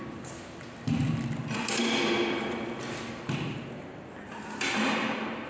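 A wheeled dry line marker pushed over a hard floor, its hopper and frame knocking: about five thumps, each ringing out for a second or so.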